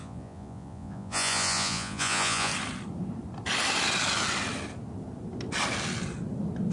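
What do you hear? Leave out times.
Remote-control toy pickup truck driven in short start-stop spurts over a concrete sidewalk.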